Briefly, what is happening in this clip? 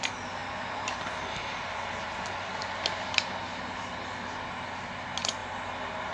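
Steady hum and noise from bench equipment, with a few sharp clicks and knocks from the radio's hand microphone and gear being handled.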